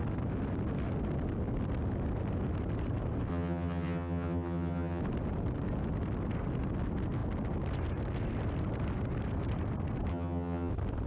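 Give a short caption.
Steady, heavy wind rush buffeting the camera microphone on an open motor trike moving at road speed, with the trike's engine running underneath.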